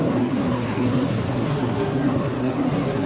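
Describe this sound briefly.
Large football-stadium crowd chanting and roaring as one, a loud unbroken wall of voices.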